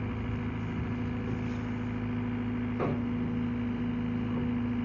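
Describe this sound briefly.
Komatsu WB140 backhoe loader's diesel engine running at a steady speed while the backhoe arm works, with a steady hum that drops out briefly a few times.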